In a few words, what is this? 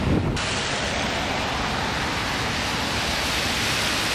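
wind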